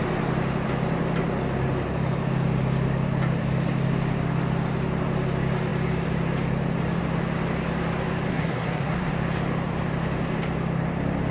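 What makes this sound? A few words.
diesel train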